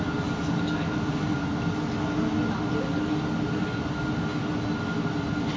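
Steady low machine hum and rumble with two faint steady tones, unchanging throughout.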